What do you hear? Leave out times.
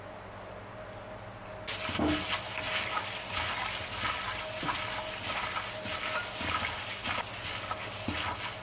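Pork ribs being mixed by hand with their marinade in a glass bowl: wet squelching and plastic-glove crinkling with many small clicks.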